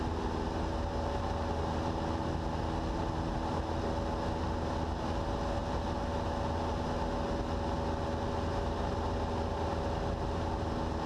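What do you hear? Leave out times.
Cockpit noise of a single-engine Cessna in flight: the piston engine and propeller running steadily at a constant power setting, a loud, even drone.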